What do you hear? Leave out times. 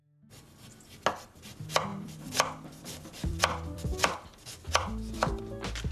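Kitchen knife slicing a lemon on a wooden cutting board.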